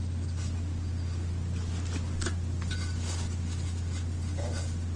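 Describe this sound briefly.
Hand iron pressing a fabric collar on a tailor's ham.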